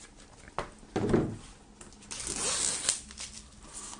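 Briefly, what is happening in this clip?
Plastic shrink-wrap being slit open and peeled off a gatefold vinyl record sleeve: crinkling and tearing in several stretches, with scattered small clicks.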